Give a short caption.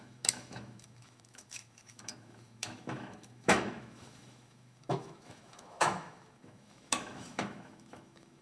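Irregular clicks and taps of small metal parts as a gyroscope from aircraft navigation gear is handled and worked apart by hand.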